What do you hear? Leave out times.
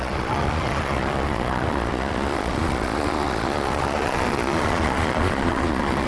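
Steady wind noise on the microphone, a rushing haze with a low rumble, over outdoor street ambience.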